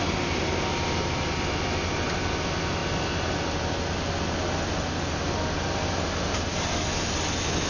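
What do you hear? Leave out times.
Heavy machinery running steadily with a low hum.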